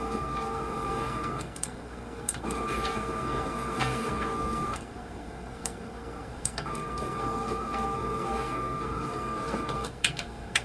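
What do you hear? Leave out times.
Computer keyboard keys clicking a dozen or so times.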